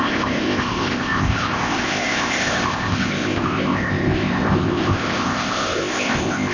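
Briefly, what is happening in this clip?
Motocross bike engines revving hard as the bikes race round the dirt track, the pitch rising and falling with throttle and gear changes.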